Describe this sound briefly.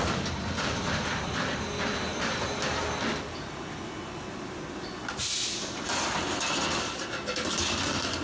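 Workshop noise: a run of irregular knocks and clanks.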